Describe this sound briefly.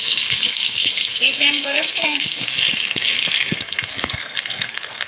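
Chicken keema pakoras deep-frying in hot oil in a steel karahi.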